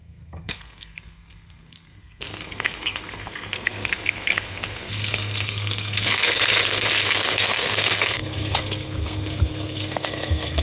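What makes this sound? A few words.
frying pan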